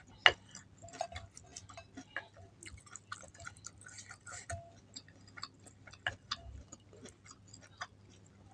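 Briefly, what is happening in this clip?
Close-miked chewing and slurping of soupy instant noodles.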